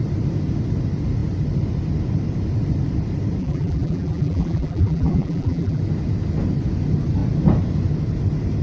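Steady low rumble of a FrontRunner commuter train running at speed, heard from inside a passenger coach, with a few short knocks from the running gear; the loudest comes about seven and a half seconds in.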